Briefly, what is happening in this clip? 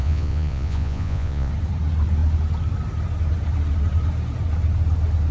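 Tour boat's outboard motor running steadily at low idle speed, a constant low hum.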